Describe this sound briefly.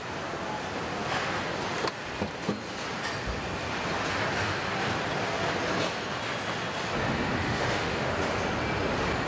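Car assembly line factory-floor noise: a steady, dense clatter and hum of overhead conveyor carriers and machinery, with a few short metallic knocks.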